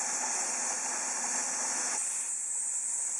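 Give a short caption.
Clausing Model 2224 drill press running: a steady whirring hiss from its motor and belt drive.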